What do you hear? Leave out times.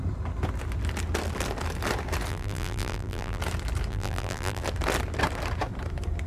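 Irregular crinkling, rustling and clicks of food preparation, with a few short bursts of hiss, over a steady low hum.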